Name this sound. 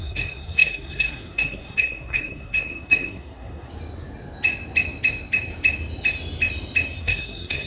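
animal call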